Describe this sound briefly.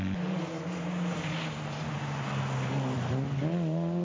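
Mitsubishi Lancer rally cars driving hard one after another on a slushy stage, engines revving up and dropping back again and again as they shift gears, with tyres hissing through the slush.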